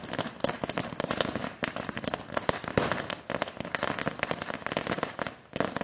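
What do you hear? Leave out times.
Firecrackers going off in a rapid, dense run of crackling pops. The run breaks off briefly a few times.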